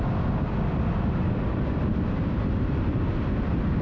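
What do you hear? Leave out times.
Riding on a motorbike: steady wind rush on the microphone with the bike's engine running underneath, its pitch rising and falling with speed.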